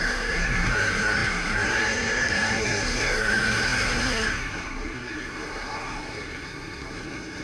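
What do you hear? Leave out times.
Arctic Cat snowmobile engine working through deep powder, its pitch rising and falling as the throttle is worked.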